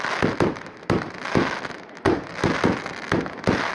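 Fireworks display: a fast run of bangs from bursting shells, about two a second, with crackling and fizzing between the reports.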